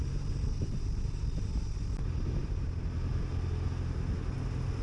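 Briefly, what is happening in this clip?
Motorcycle engine running under way while riding.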